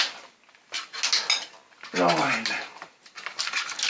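Adhesive tape peeling off its roll in short crackling rips as it is pulled tight around a hockey stick blade wrapped in cling film. The rips come in three bursts: at the start, about a second in, and near the end.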